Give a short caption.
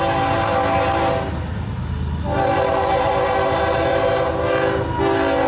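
CSX diesel freight locomotives approaching with a low rumble that grows steadily louder, sounding a multi-note air horn in three long blasts for the grade crossing.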